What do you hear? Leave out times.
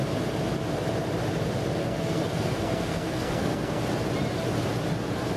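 Wind buffeting the microphone over the steady hum of a river boat's engine under way, with water washing past the hull.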